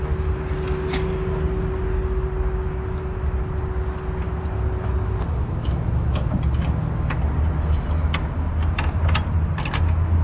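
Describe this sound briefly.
A loud, steady low machine drone.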